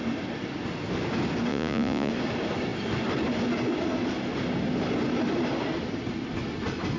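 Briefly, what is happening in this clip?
A Class 101 electric locomotive hauling Intercity coaches rolls past over curved track and points.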